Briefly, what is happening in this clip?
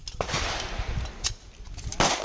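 Several handguns firing at once along a firing line: a rapid, irregular string of sharp pistol shots, often overlapping, with a few short pauses between volleys.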